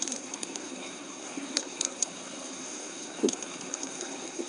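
A few light, sharp metallic clicks and taps from hand tools working the screws of a Dodge Cummins accelerator pedal position sensor, scattered about two and three and a half seconds in and again near the end, over a steady background noise.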